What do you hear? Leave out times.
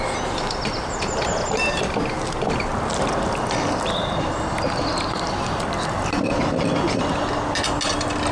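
Tableware clinking: a metal ladle, forks and spoons tapping against ceramic plates and a pot, a scatter of sharp clinks with short ringing.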